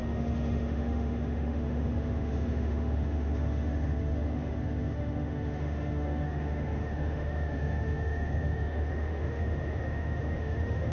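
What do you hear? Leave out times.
Alexander Dennis Enviro400 double-decker bus on a Dennis Trident chassis, heard from the upper deck while under way.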